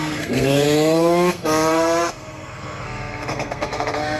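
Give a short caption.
Small scooter engines revving hard.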